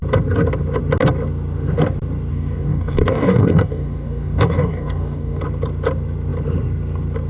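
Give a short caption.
A steady engine drone under irregular scrapes and rattles as a drain inspection camera's push cable is drawn back out of a stormwater pipe.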